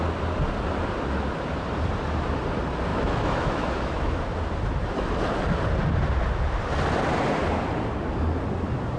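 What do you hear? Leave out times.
Small ocean waves washing in and breaking at the shore, rising and falling in surges, with wind rumbling on the microphone.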